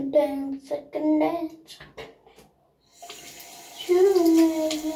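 A tap is turned on about three seconds in and runs steadily, with a girl humming a held, wavering note over it.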